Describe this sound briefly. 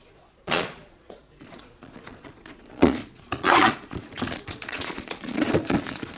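Plastic shrink wrap being torn and crinkled off a cardboard box, in irregular rustling bursts with a few sharper rips.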